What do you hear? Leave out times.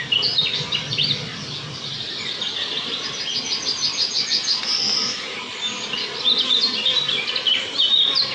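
Honeybees buzzing faintly and steadily around an open hive, with birds singing short chirping phrases and fast trills over the buzz.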